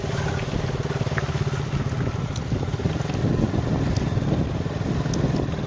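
Motorcycle engine running at low speed as the bike rolls over a wet, rough dirt track, with a few faint ticks over the steady rumble.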